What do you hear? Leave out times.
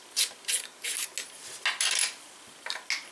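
The aluminium tail cap of an Olight S1 Mini Baton flashlight being unscrewed by hand.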